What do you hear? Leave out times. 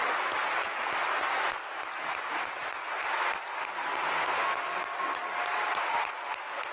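Large audience applauding.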